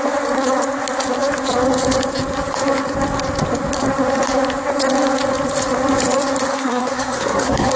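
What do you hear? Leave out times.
A swarm of honey bees buzzing close around the microphone as they fly about their hives: a steady hum, with scattered light ticks over it.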